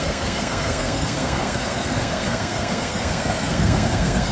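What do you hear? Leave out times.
Water of a small, low waterfall splashing over rock ledges into a shallow stream: a steady, even rush.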